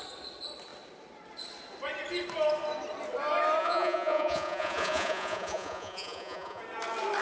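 Futsal ball being struck and bouncing on a hard indoor court, sharp knocks echoing in a large sports hall, with players shouting during play.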